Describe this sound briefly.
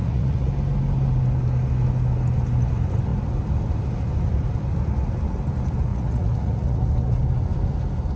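Car driving on a wet road, heard from inside the cabin: a steady low engine and road drone that swells and eases a little, with tyre noise underneath.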